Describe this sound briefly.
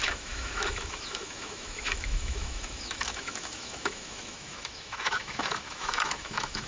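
Bamboo trellis poles knocking and clattering.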